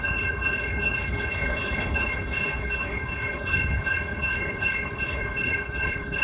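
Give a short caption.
Railroad grade-crossing warning bell ringing steadily as the crossing activates and the gate arms lower, warning of an approaching train.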